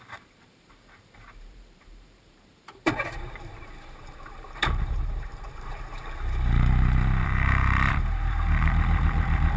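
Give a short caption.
Yamaha F50 four-stroke outboard motor running as the boat moves.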